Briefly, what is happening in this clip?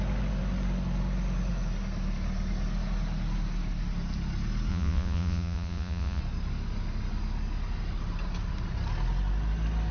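Modified off-road four-wheel drives crawling up a rock ledge, engines revving up and down, more than one engine heard at once.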